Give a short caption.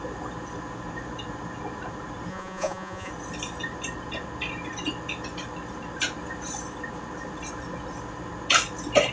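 Scattered sharp clicks and crinkles of gloved hands pulling ink-soaked waste ink pads out of an Epson L360 printer and handling them in paper, over a steady low hum.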